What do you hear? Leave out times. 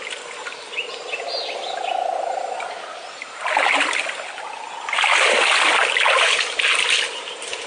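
Water splashing and sloshing in irregular bursts as a person wades through a shallow pool, hands moving in the water, with a faint steady trickle between the splashes.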